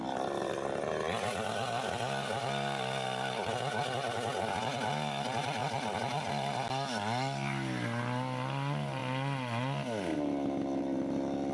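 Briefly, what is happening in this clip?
Chainsaw cutting through a thick chestnut beam, the engine note wavering up and down as the chain bites and the saw labours under load.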